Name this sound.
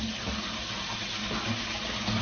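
water tap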